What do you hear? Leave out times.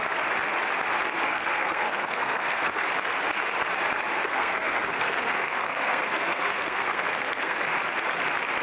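A large audience applauding steadily, a long welcoming ovation as a speaker is called to the stage.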